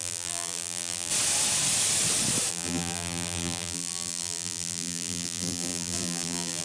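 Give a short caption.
B25 03 steam locomotive standing and hissing steam steadily.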